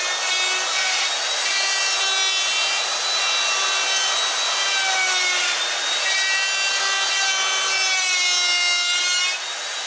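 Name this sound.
router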